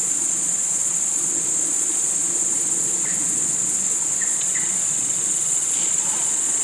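Steady high-pitched drone of an insect chorus, trilling without a break.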